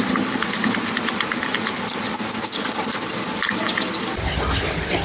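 Small screwdriver driving a screw through a chrome handle bracket into the wooden boombox case: faint rapid ticking and scraping, with one sharper click about three and a half seconds in.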